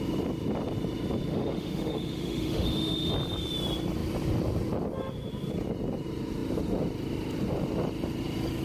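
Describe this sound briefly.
Scooter engine running at cruising speed with heavy wind rush over the microphone while riding.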